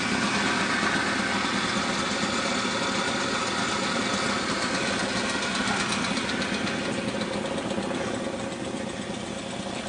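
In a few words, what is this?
moped engine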